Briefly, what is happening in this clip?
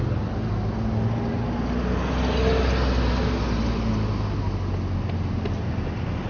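Car engine hum and road noise heard from inside a slowly moving car, with passing traffic.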